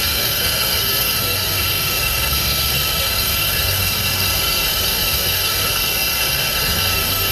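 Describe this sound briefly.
Gas torch burning with a steady roar, its flame aimed into a two-stroke expansion-chamber exhaust to burn out carbon buildup.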